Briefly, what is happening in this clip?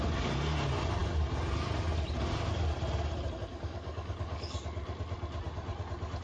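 A vehicle's engine running on the road with steady road and wind noise, its pitch rising and falling several times as it speeds up and eases off.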